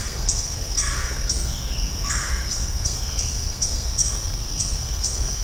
palmyra Cove July 5 2021 5
Recorded with a phone and edited with Adobe Audition.
Palmyra Cove Nature Preserve, Palmyra, NJ, USA
July 2021